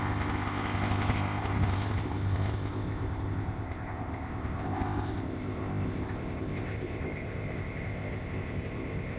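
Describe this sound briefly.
Agri King 2055 tractor's diesel engine running steadily.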